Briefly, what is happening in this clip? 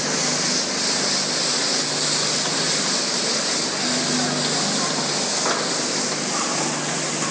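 Stainless steel rice packing machine with bucket elevator starting up abruptly and running. Motors hum steadily under a loud, even hiss, with a faint regular pulsing throughout.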